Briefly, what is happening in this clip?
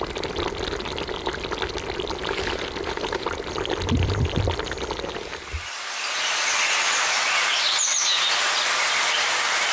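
Outdoor ambience.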